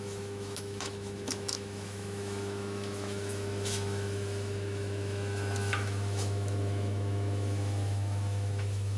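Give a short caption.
Steady electrical hum in an elevator car and its machinery.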